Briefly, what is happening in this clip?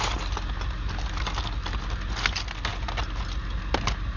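Small plastic toy pieces clicking and clattering against each other as a hand rummages through a box of them, in scattered sharp clicks. A steady low hum runs underneath.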